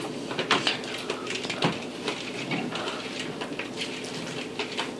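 Scattered light clicks and taps from a plastic baby walker: the baby handling the toys on its tray while the walker shifts on a wooden floor, with a few sharper knocks in the first half.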